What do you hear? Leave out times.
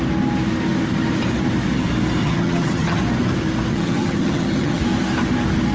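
JCB 3DX backhoe loader's diesel engine running steadily with a constant hum while the backhoe arm digs and dumps soil. A few sharp knocks stand out over it.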